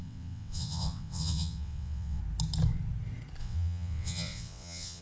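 Clicking from a computer mouse and keyboard, in about four short clusters of sharp clicks spread through a few seconds.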